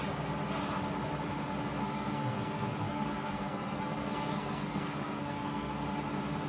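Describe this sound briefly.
Several engine-driven grass choppers running together at a steady speed, cutting green fodder as it is fed in.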